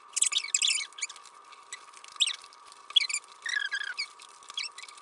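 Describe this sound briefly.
Sheets of origami paper being folded and creased by hand, with irregular crinkling, rustling and short crisp ticks as the paper is pressed and slid on the tabletop.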